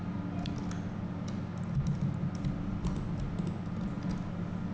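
Scattered faint clicks of a computer mouse and keyboard, irregular and spaced apart, over a low steady hum.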